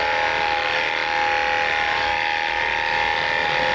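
Cordless electric grooming clipper switched on and running with a steady buzzing hum as it cuts through a dog's coat. It starts abruptly right at the beginning.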